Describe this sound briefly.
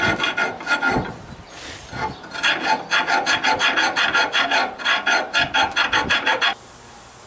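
A round file rasping back and forth inside a steel leaf-spring eye, cleaning out the bore where the old bushing was burned out. A short run of strokes, a brief pause.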